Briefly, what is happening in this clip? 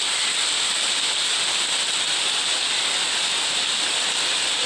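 Steady rain falling through tree leaves: an even, unbroken hiss of downpour.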